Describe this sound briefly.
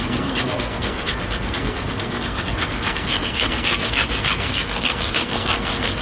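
Fret ends along the edge of a guitar fretboard being hand-sanded with 400-grit sandpaper in quick back-and-forth strokes, rounding over the sharp edges of the frets. The scraping comes in several passes with short pauses between.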